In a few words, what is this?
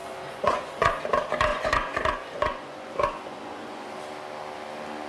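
farrowing crate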